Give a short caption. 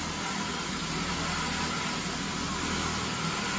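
Advance SC750 walk-behind floor scrubber running as it scrubs: a steady motor drone with a thin, even whine over it and a low hum that wavers slightly.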